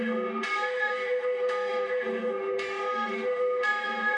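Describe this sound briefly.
Large bronze church bell swinging high under an electric motor drive, rung a distesa. Its clapper strikes in a steady, even rhythm and each stroke rings on into the next, with a strong low hum under the higher partials.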